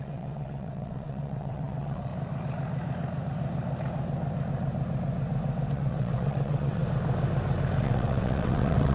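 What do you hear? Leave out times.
Diesel locomotive approaching and passing at speed: the engine grows steadily louder.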